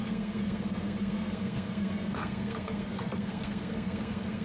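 Steady hum of computer servers running in the workshop. A few short, light clicks come through it as small parts and pliers are handled on the workbench.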